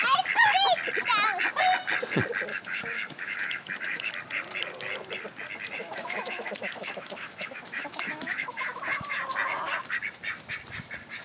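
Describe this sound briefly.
Domestic ducks quacking and honking as they are chased.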